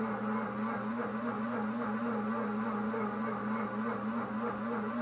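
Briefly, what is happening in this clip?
Pampered Chef Deluxe Cooking Blender's motor running steadily at low speed, stirring the jar's contents while the heating cycle brings them up to temperature.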